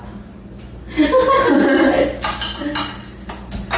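A short burst of voice, then a string of light clicks and clinks of chopsticks and dishes on the dining table.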